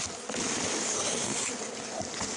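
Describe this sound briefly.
Honeybees buzzing as a steady, dense hum of many bees.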